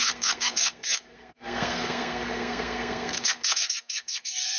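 Handheld power drill running with a steady whine, its twist bit boring into the end of a turned wooden lure body. Several short, loud rasping bursts come as the bit cuts the wood, in two clusters, with a brief stop just after a second in.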